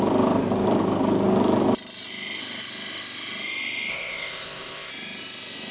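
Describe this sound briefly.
Steel blade of a pair of sheep hand shears being ground against the spinning abrasive disc of a plate grinder.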